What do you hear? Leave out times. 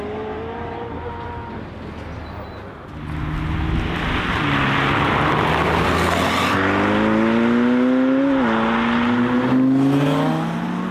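McLaren 720S twin-turbo V8 supercars accelerating hard, several times over, engine pitch rising through each gear and dropping sharply at each upshift.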